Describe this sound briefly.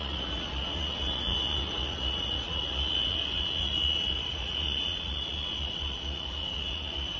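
A PP-film plywood coating production line running.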